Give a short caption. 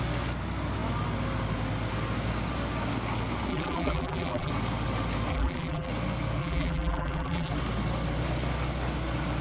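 Heavy diesel engine of earthmoving machinery running steadily, its low hum shifting pitch a few times.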